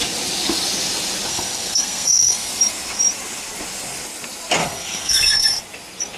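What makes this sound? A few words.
steam locomotive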